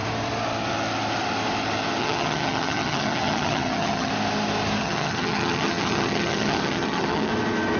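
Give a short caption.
Large tractor's diesel engine running steadily under load.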